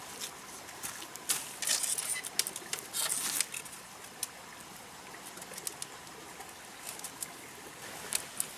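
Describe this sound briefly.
Irregular rustling and crackling, with clusters of sharp clicks, over a steady background hiss.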